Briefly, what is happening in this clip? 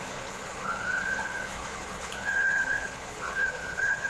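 Someone whistling: a clear single whistled tone in three short phrases, the last one longest and wavering up and down in pitch.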